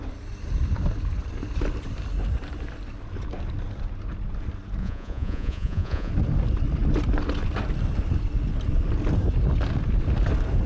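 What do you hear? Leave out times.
Wind buffeting an action camera's microphone during a mountain-bike descent, with tyres rolling over dirt and rock and short knocks and rattles from the bike hitting bumps.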